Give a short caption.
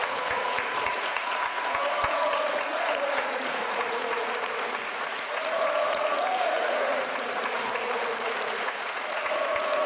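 A large audience applauding steadily, with voices calling out over the clapping.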